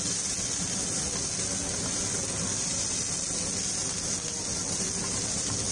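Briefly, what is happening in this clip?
Green chillies and curry leaves sizzling in hot oil in a frying pan, a steady hiss as they are turned with a mesh strainer.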